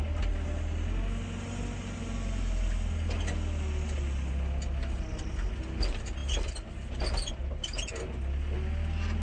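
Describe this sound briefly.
Hydraulic excavator's diesel engine running under load as the boom swings and the bucket digs, its pitch rising and falling, heard from the cab.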